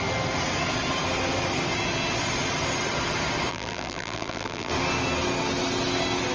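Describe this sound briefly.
Diesel engines of a heavy-haul convoy running steadily as its long multi-axle trailer rolls slowly past.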